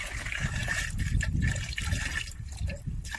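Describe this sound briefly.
Water pouring from a large plastic bottle into a plastic bucket.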